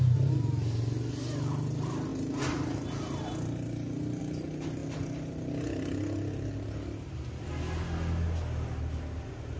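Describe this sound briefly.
A motor vehicle engine running at a steady idle: a low hum that swells and eases slowly, with a few light knocks over it.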